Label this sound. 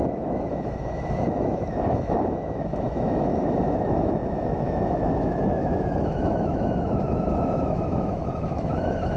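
motorcycle engine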